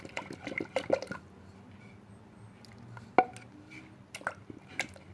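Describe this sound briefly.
Wooden pestle pounding in a tall wooden mortar: rapid runs of knocks in two long bouts with short pauses between them.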